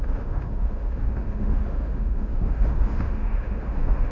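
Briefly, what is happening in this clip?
Off-road vehicle crawling over a rocky dirt trail, heard from inside the cab: a steady low rumble of engine and tyres, with small knocks and rattles as it rolls over the rocks.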